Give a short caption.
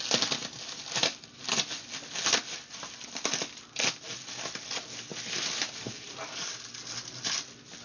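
Bubble wrap and plastic packing film crinkling and crackling as they are handled and pulled off a cardboard parcel, in dense, irregular bursts of sharp crackles.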